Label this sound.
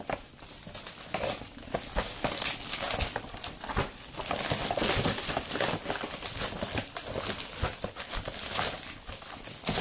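wrapping paper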